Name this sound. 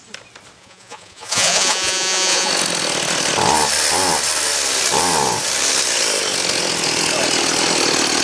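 chainsaw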